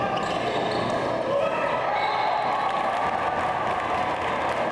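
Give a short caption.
Spectators and players in a gymnasium during a volleyball rally: many voices shouting and calling at once, with a few sharp thuds of the ball being struck, over a steady low hum.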